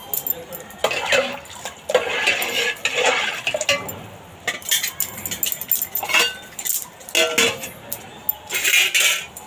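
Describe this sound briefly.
Steel pot being handled on a hard surface, giving irregular clinks and clanks in several clusters, with metal and glass bangles jingling.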